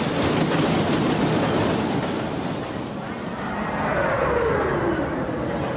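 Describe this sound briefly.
Loud fairground din: a ride rumbling on its track amid crowd noise.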